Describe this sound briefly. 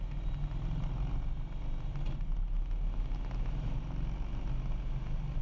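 Harley-Davidson Street Glide's V-twin engine running steadily under way, mixed with wind noise on a camera mounted behind the windshield.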